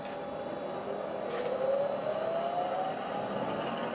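Old Hitachi 1 hp three-phase induction motor with a grinding wheel on its shaft, spinning up under an inverter. A whine rises steadily in pitch for about two seconds, then it runs on at speed.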